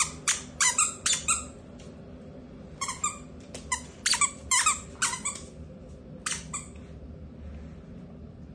Sound effects > Objects / House appliances
Dog playing with a squeaky toy. Sounds like body movement and gas boiler in the background. iPhone 15 Pro video recordings extracted via Audacity 3.7.5.